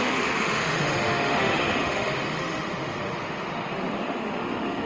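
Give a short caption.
Boeing 787 jet engines on final approach passing low overhead with gear down.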